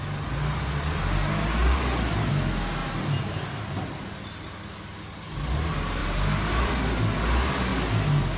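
Dump truck's engine running at raised revs while the tipper bed is up and a load of soil slides off it. The engine eases off for about a second just past the middle, then revs up again.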